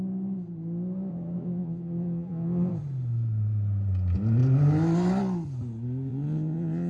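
Can-Am Maverick X3 side-by-side's turbocharged three-cylinder engine being driven, revs rising and falling. A sharp rev-up comes about four seconds in, with a hiss at its peak, then the revs drop back to a steady run.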